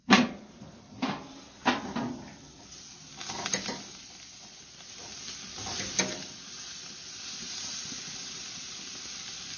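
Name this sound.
grill sizzle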